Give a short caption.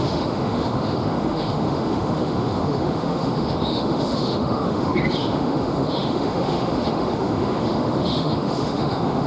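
Steady outdoor background hiss with many short, high chirps of small birds scattered through it, and a few brief thin whistles.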